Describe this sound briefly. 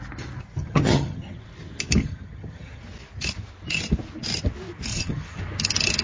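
Ratchet wrench with a 36 mm socket turning the fuel filter housing cap of an Opel Insignia 1.6 CDTI.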